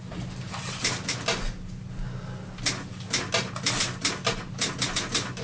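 Room tone: a steady low hum with scattered, irregular soft clicks, several a second, like keys being tapped.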